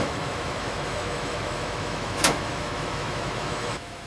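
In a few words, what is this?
equipment hum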